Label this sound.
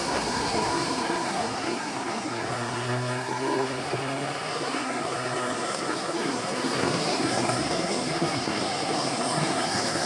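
machine noise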